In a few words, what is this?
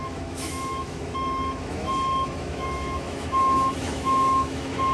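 reversing beeper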